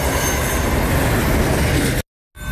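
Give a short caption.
Freight trains passing close by, wheels running and clattering over the rail joints with some high wheel squeal.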